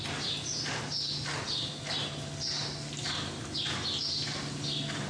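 Hanoverian mare cantering on the sand footing of an indoor arena: a steady rhythm of hoofbeats, a few a second, over a steady low hum.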